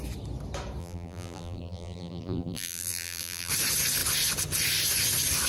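Hand-held pistol-grip spray nozzle hissing as it sprays water over the portable espresso machine's parts to rinse them. The spray starts abruptly about two and a half seconds in and cuts off just before the end.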